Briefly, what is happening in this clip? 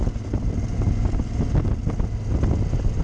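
Motorcycle engine running steadily at riding speed, with wind buffeting the microphone.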